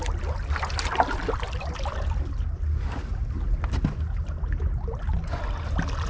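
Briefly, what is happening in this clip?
Water splashing and sloshing around hands held in the shallows at the edge of the rocks.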